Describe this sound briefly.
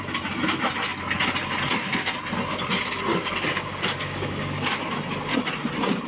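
JCB backhoe loader's diesel engine running steadily.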